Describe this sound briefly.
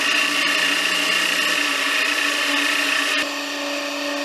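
A sharp click.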